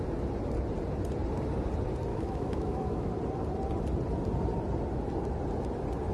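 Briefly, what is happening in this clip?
Steady low wind of a snowstorm, with a wood fire crackling over it in scattered sharp pops.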